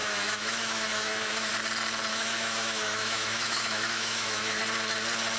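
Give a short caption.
Gas-powered stick blade edger running at high throttle as it edges along a sidewalk.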